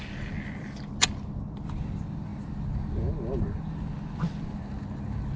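Electric trolling motor humming steadily, with one sharp click about a second in.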